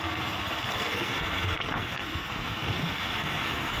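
Steady rumble of a vehicle on the move with wind buffeting the microphone, and a couple of faint clicks around two seconds in.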